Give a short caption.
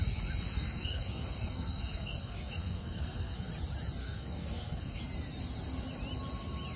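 Evening chorus of crickets and other insects: a steady, high, continuous trilling. Scattered short bird chirps sound over it, with a low rumble underneath.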